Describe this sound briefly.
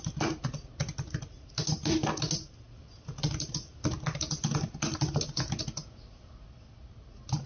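Typing on a Logitech K580 slim membrane keyboard.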